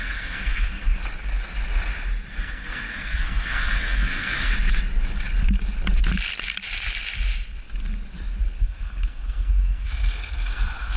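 Skis scraping over packed snow, with wind rushing over the microphone. About five seconds in comes a loud tumbling crash of scraping and thudding as the skier falls and slides through the snow. It is quieter after that, with a short spell of scraping near the end.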